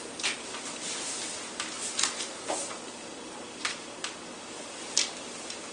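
Pen strokes and taps on paper, with light paper rustles: a handful of short, irregular ticks over a steady room hiss.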